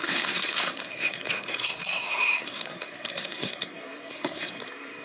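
Crinkling and rustling for a couple of seconds as a brooch and its packaging are handled, then a few light clicks and taps.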